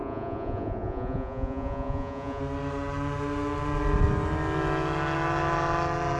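Radio-controlled model airplanes in flight: a steady engine drone whose pitch rises about half a second in, with a brief low thump a little past the middle.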